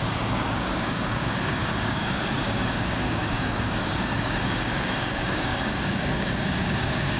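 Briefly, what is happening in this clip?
Boeing 777-300ER taxiing past at close range, its GE90-115B turbofan engines running at low taxi power.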